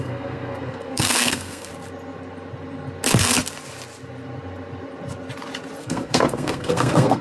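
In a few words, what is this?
angle grinder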